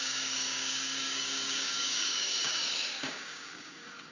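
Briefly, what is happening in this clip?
Micro RC helicopter's electric motor and rotors whining with several high pitches at once.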